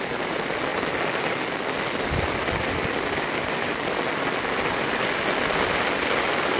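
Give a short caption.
Heavy rain pouring steadily on fields and trees.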